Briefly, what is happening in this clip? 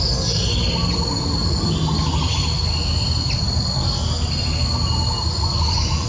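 Forest ambience.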